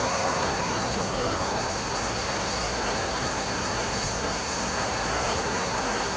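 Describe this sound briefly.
Shallow, rocky river rushing over rapids.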